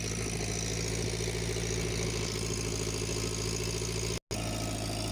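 Irrigation water pump's engine running at a steady, constant speed, an even low hum that doesn't change.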